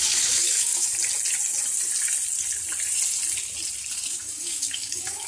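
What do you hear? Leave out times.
Battered fish pieces sizzling in hot oil in a frying pan, a steady frying hiss that swells louder a few times, with light knocks of a wooden spatula as the pieces are turned.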